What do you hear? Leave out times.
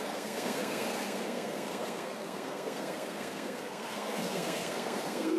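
Swimming pool water splashing and sloshing in a steady wash.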